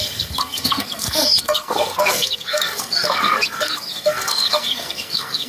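A hen clucking among her chicks, which keep up a constant run of short, high peeps.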